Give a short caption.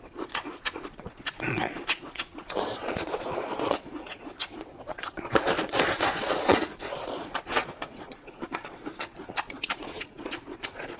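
Close-up eating sounds.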